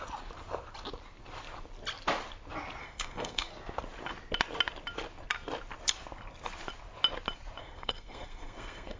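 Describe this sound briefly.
Close-miked chewing and biting of stir-fried green beans and rice, a steady run of small wet crunches and clicks.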